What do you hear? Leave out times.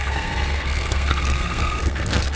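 Onboard sound of a radio-controlled New Bright Corvette driving.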